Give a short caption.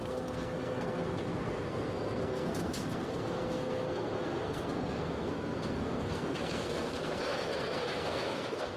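Heavy excavators' hydraulic breakers hammering concrete in a continuous clatter, over the steady hum of the running diesel engines.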